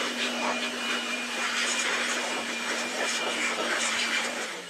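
Handheld electric air blower running steadily with a constant motor hum and rushing air, blowing dust out of an opened CRT television's chassis. About four and a half seconds in it is switched off and spins down to a stop.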